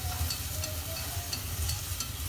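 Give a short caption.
Tomato wedges and garlic sizzling in oil in a stainless steel pot, fried to draw out the tomatoes' colour. Chopsticks stir them, with frequent short clicks against the pot.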